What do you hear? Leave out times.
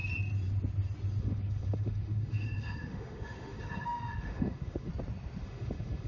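Heritage tram running on its rails.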